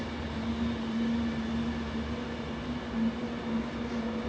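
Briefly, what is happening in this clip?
Avanti West Coast Class 390 Pendolino electric train passing, with its wheels running on the rails and a steady low hum.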